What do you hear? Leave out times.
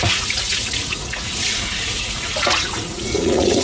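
Kitchen tap running into a stainless steel sink as a frying pan is rinsed and rubbed by hand under the stream, with a few short knocks of the pan against the sink.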